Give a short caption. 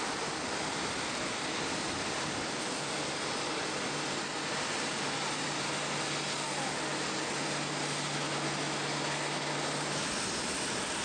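Steady jet-turbine roar with a constant high whine, typical of a parked Boeing 767's auxiliary power unit running during ground handling.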